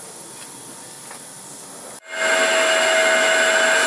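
A faint steady hiss, then a little over two seconds in, after an abrupt break, a much louder steady whine with several held tones: the Prototrak DPM3 CNC mill's spindle turning an end mill that is cutting a power slot into a cast-iron flathead Ford engine block.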